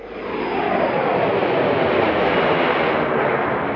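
Turbine engine of a model jet passing in a low flyby: a loud rushing whine that swells in over the first second, its pitch falling as the aircraft goes by.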